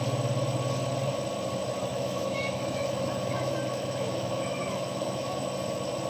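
Metal lathe running steadily with an airgun barrel spinning in its chuck, with no cutting: an even motor and spindle hum. The low part of the hum eases a little about a second in.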